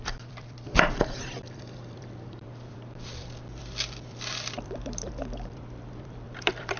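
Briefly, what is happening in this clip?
Chef's knife chopping on a wooden cutting board: irregular sharp knocks and taps with some scraping, over a steady low hum.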